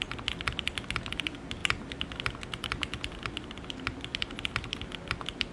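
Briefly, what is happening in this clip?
Steady touch-typing on a Mode Sixtyfive 65% custom mechanical keyboard fitted with lubed and filmed Cherry MX Black Ultraglide linear switches, a POM plate in an isolated top mount, and ePBT keycaps: a fast, continuous stream of keystrokes with short pauses between bursts.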